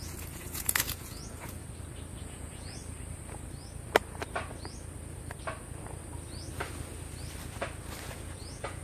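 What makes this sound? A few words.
insects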